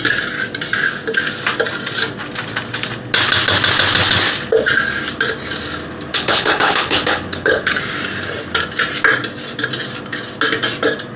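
A utensil scraping and tapping buttered Oreo crumbs out of a glass bowl onto a foil-lined pan. Scattered clinks and scrapes run throughout, with two spells of rapid scraping strokes, about three and six seconds in.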